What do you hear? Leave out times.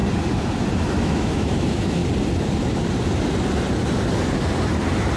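Ocean surf breaking and washing over rocks along a sandy shore, a steady rushing rumble with wind buffeting the microphone.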